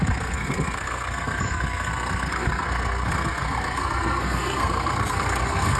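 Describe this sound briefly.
International TD-6 crawler tractor's diesel engine running steadily as it pulls a trailing plough.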